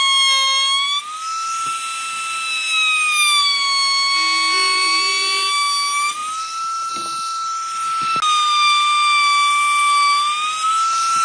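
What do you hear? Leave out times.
Electric power tool motor running with a high, steady whine that dips and shifts slightly in pitch.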